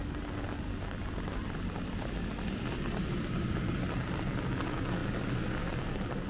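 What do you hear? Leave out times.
Steady rain with a dense patter of drops.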